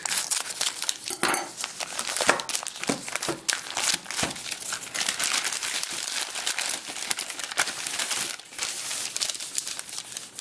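Brown kraft paper wrapping and tape crinkling and crackling as a package is unwrapped by hand, with many sharp irregular crackles that die down near the end.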